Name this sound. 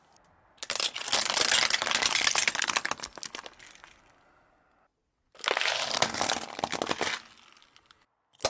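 car tyre crushing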